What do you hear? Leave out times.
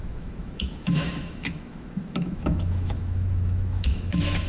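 Handheld torque driver, set at about 25, tightening scope ring screws one after another in a cross pattern: many irregular sharp clicks and ticks, a few with a brief rasp.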